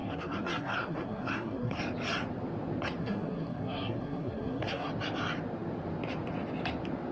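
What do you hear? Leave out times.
Apple Pencil 2 with an Elecom replacement nib scratching and tapping on a paper-like screen protector over an iPad, in quick runs of short brush strokes. Faint.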